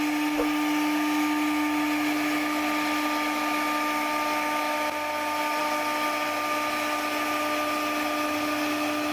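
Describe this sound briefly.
CNC router spindle running at a steady pitched whine while its bit mills the edge profile of a wooden cutting board, with the hiss of the cut over it.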